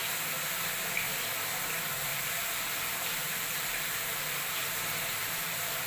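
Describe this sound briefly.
Bathroom wall tap running full force into a brim-full water tub, the stream splashing into the surface as the tub overflows. A steady hiss of pouring water that does not change.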